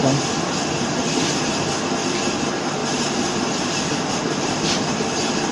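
Steady, even background hiss of room noise, with a brief click about four and a half seconds in.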